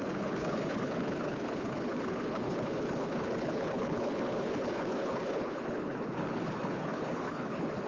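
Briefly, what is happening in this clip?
Go-kart engine running at speed, heard from on board as a loud, steady rush of noise.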